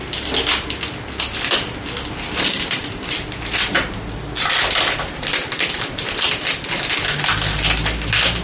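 Small plastic sticker packet crinkling and rustling in the hands as it is opened, in many quick, irregular crackles.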